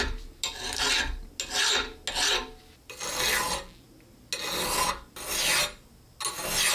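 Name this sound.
file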